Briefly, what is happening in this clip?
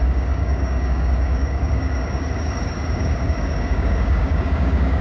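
Norfolk Southern diesel-electric freight locomotives approaching and passing close at low speed, their engines rumbling.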